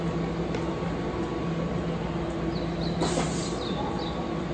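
Keihan 5000 series electric train standing at the platform with its doors open, its on-board equipment humming steadily. A brief hiss comes about three seconds in.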